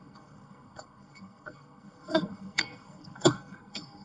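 A few faint, separate clicks and taps from a ring of stainless steel measuring spoons being handled and set down on the table, the loudest about three and a half seconds in.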